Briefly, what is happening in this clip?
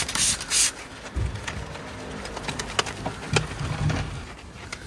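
Soft detailing brush scrubbing through snow foam on car paintwork, badge lettering and grille slats, in quick back-and-forth strokes.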